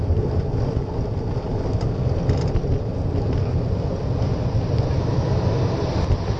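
Steady low rumble and wind buffeting on the microphone of a handlebar-mounted action camera during a bicycle ride, with a few faint ticks.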